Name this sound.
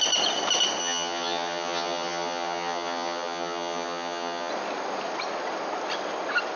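animal calls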